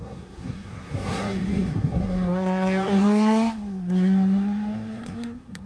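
Rally car engine accelerating hard past, revs climbing steeply, dropping sharply about three and a half seconds in like a gear change, then climbing again before the car fades away.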